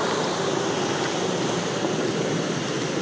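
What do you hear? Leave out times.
Off-road SUV driving away along a muddy track: a steady rush of engine and tyre noise that slowly fades as it gets farther off.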